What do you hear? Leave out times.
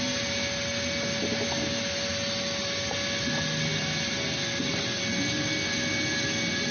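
Steady mechanical drone with a few thin, steady whining tones over it.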